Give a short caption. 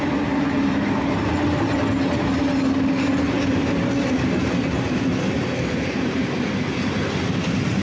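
An electric-locomotive-hauled passenger train passing along a station platform at speed.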